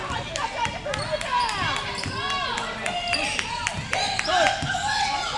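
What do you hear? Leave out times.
A basketball being dribbled on a hardwood court, with sneakers squeaking as players run and cut, and voices calling out.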